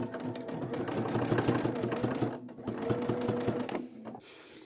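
Sewing machine stitching a quilt's binding, the needle running in a fast, even rhythm; it stops about four seconds in.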